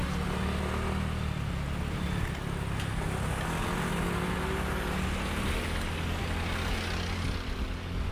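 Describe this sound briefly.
Motorcycle and car engines running in busy street traffic close around a bicycle, over a steady low rumble.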